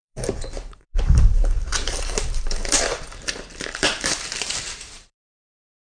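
Cardboard and plastic packaging of an autographed-baseball box being torn open and crinkled by hand, with a couple of sharp clicks about two and a half and three and a half seconds in.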